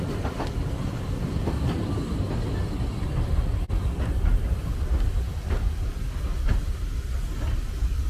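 Heritage steam-hauled passenger carriage rolling slowly through a station: a steady low rumble with a few scattered clicks of the wheels over the rail joints.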